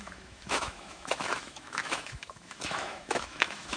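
Footsteps on snow-patched, gritty ground: a run of irregular steps, about two to three a second.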